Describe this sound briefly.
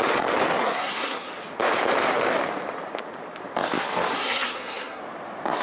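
Weco 27 Titans consumer firework cake firing shot after shot.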